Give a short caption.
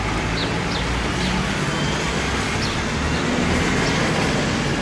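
Steady low mechanical drone with a few faint pitched notes that shift slightly in pitch, and several short bird chirps over it.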